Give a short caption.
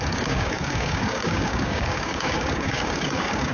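Bicycle riding along a road, heard from a handlebar-mounted camera: wind rumble on the microphone with frequent small clicks and knocks from the bike.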